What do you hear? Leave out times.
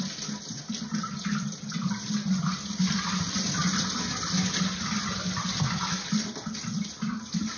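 Water poured from a vase over a person's hands, splashing into a kitchen sink.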